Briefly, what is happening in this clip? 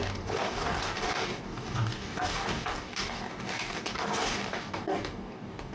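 Caramel-coated popcorn being stirred with a silicone spatula in a disposable aluminium foil pan: irregular crunchy rustling and scraping strokes.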